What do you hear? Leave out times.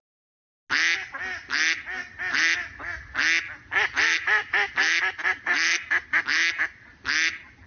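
Several short animal-call clips edited together.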